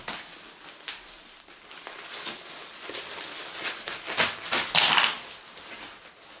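Rustling and scuffing of nylon gear being rummaged through: a stuff sack pulled from a backpack and worked open by hand, in a series of short rustles, loudest about four and a half seconds in.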